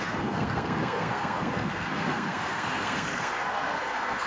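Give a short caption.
Steady, even running noise of a moving vehicle, with no break or change in level.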